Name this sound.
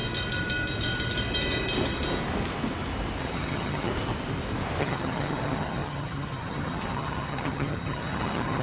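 crossing bell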